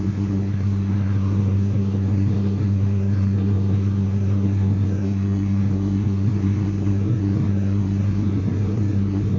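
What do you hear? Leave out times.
Cabin drone of an ATR 72-600's Pratt & Whitney PW127 turboprop engine and propeller in the climb after takeoff, heard from inside the cabin: a steady low hum.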